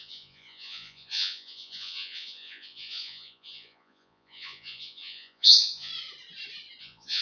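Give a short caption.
Lovebirds chattering: rapid, shrill chirps and squeaky calls in bursts.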